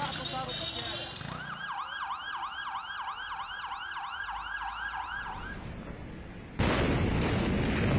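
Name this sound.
siren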